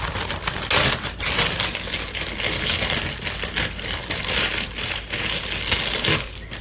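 Slime being squeezed and worked by hand, giving a continuous crinkly crackling, with one sharp, louder snap about half a second in.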